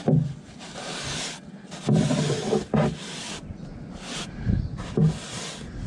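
Large stain brush scrubbing stain into rough-sawn wood boards, a run of short rasping bristle strokes, broken by about four sharp knocks that are the loudest sounds.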